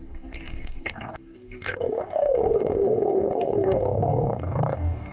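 Muffled underwater sound picked up by a submerged GoPro: a low steady hum and a couple of sharp knocks at first, then a loud bubbling water rush from about one and a half seconds in that eases off near the end.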